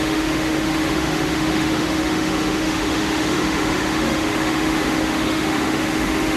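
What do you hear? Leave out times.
Log loader's diesel engine running steadily, a constant unbroken hum.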